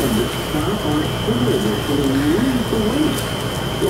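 Low, wavering cooing calls repeating throughout, like a pigeon or dove cooing.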